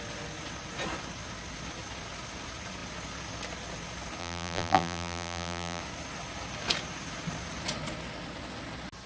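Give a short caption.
Stir-fried noodles with pork and vegetables sizzling in a shallow pan: a steady hiss.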